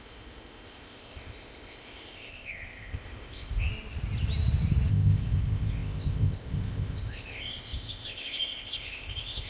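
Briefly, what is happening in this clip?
Songbirds singing outdoors: repeated fast trills of quick descending notes and scattered chirps.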